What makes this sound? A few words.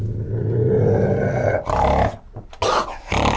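animal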